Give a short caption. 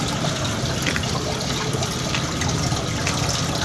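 Water trickling and splashing steadily into a plastic fish tank from an inflow pipe.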